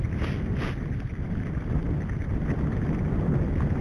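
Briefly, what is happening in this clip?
Mountain bike rolling over a leaf-covered dirt trail: a steady rumble of knobbly tyres on leaf litter and rough ground, with wind buffeting the bike-mounted microphone and occasional knocks and rattles from the bike.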